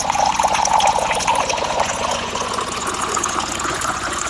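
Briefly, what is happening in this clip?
Water gushing and splashing from a miniature DIY tractor's motor-driven water pump as it sprays water drawn from a small well. The sound is steady.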